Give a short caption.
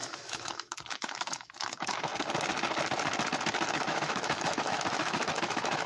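MRE beverage pouch holding water and grape drink powder being kneaded and shaken to dissolve the powder: fast crinkling and crackling of the plastic pouch.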